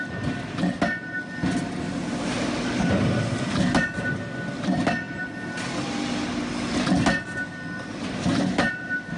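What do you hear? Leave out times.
Electro-hydraulic die forging hammer striking a red-hot stainless steel surgical scissors blank in a closed die: repeated heavy blows, often in quick groups of two or three, each with a short metallic ring, over a steady low machinery drone.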